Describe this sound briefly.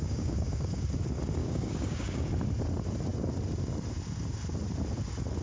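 Steady wind buffeting the microphone with tyre and road noise from a motorcycle riding down a winding hill road, a dense low rumble without a clear engine note.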